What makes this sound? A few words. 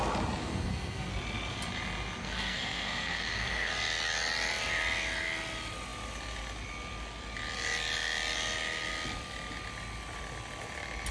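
shearing clippers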